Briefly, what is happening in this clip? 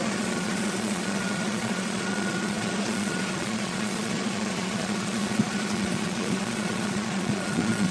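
Forklift idling with a steady, unchanging hum.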